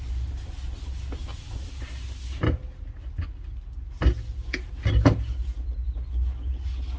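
Soft, scattered clicks and rubs of someone eating with a fork, over a low steady hum. The clicks bunch together about halfway through.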